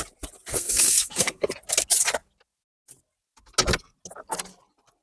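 Cardboard packaging scraping and rustling for a couple of seconds as a framed solar panel is slid out of its box. Then comes one sharp knock from the handled panel, followed by a few light clicks.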